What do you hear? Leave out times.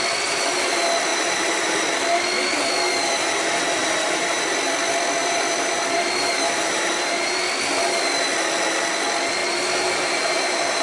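Electric abrasive cut-off saw cutting through a steel bar.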